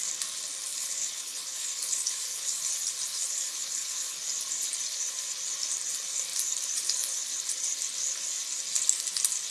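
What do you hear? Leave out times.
Yamagata beef steak and sliced pieces sizzling on an electric griddle plate: a steady, high sizzle dotted with small crackling pops.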